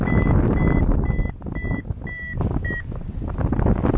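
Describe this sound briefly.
Paragliding variometer giving its climb tone.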